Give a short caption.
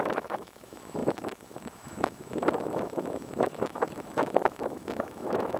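Wind gusting across a pocket camera's microphone, swelling and fading with sharp crackles and knocks as it buffets the mic.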